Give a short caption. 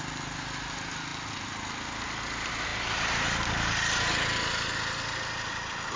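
Road traffic passing by: about five vehicles in turn swell up and fade away.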